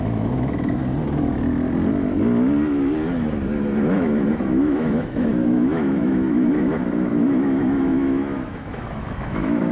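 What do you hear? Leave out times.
Off-road motorcycle engine running and revving up and down over and over, its pitch rising and falling with the throttle.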